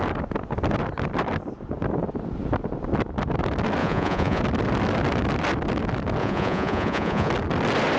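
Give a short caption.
Wind buffeting the microphone through an open car window while the car drives, mixed with road noise.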